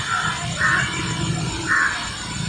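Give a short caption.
A crow cawing outdoors.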